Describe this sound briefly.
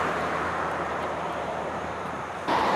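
Road traffic at night: cars passing one after another, each a swelling and fading rush of engine and tyre noise.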